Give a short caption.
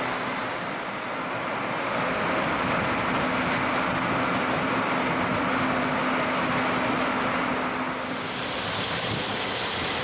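Steady low hum under a rushing noise.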